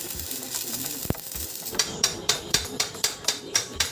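Stick-welder arc crackling for about two seconds, then a quick, even run of hand-hammer strikes on steel, about four a second, chipping slag off the fresh weld.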